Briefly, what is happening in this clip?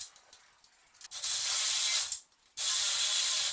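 Cordless drill boring holes into a wall.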